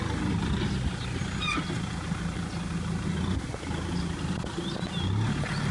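Kubota M6040SU tractor's diesel engine working under load as it pulls a disc harrow, a faint, steady low drone. A couple of short knocks come about four and a half seconds in.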